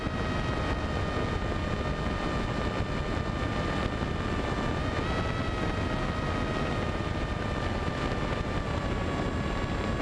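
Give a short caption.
Electric motor and propeller of a 900mm Popwing flying wing, heard onboard as a steady whine with wind rush across the microphone.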